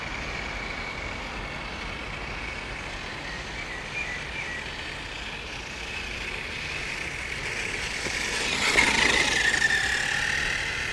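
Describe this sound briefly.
Brushed electric motor and gears of a 1/10 Helion Dominus 10SC short-course RC truck whining as it drives.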